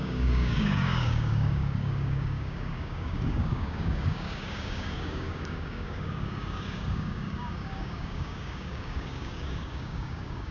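Street traffic: a vehicle passes near the start, its engine note falling, followed by a steady hum of traffic.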